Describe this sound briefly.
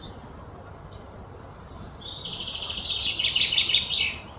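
Outdoor wildlife calls.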